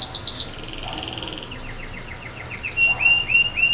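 Songbirds singing: repeated phrases of quick, high chirping notes and short trills, one phrase after another.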